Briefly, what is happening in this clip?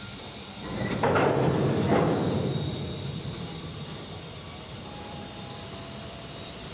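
Empty aluminum-ingot flatcars of a freight train rolling slowly past, steel wheels on the rails with a steady high hiss.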